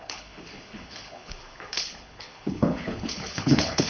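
Small dogs play-fighting over a toy: scattered scuffling sounds, then a run of loud, rapid dog yaps and growls from about two-thirds of the way in.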